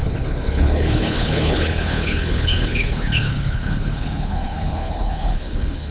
卑南里, Taitung City - In farmland
Birdsong, Crowing sound, Traffic Sound, the sound of aircraft flying, Train traveling through